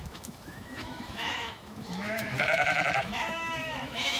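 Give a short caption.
Zwartbles sheep bleating.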